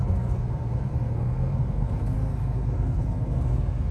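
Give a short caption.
Steady low rumble of a car being driven, its engine and road noise heard from inside the cabin.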